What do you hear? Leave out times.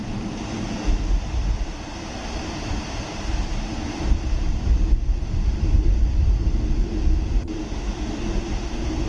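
Twin-engine jet airliner on final approach for landing, its engines making a continuous rumble that grows as it nears the runway, mixed with heavy wind buffeting the microphone.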